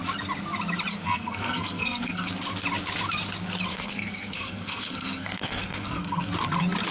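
Small clicks and taps of tweezers and tools being handled at a soldering bench, with one sharper click about five and a half seconds in, over a low steady hum and faint squeaky chirps.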